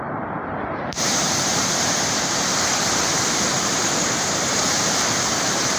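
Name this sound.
floodwater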